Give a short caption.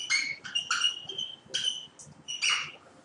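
Dry-erase marker squeaking faintly on a whiteboard in a quick series of short, high-pitched strokes as letters and symbols are written.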